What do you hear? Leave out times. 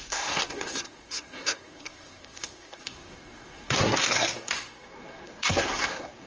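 Cellophane shrink wrap crinkling as it is torn off a boxed VHS tape.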